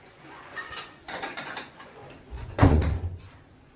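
Rustling and small knocks of someone walking through a hallway, with a loud, sudden low thump about two and a half seconds in.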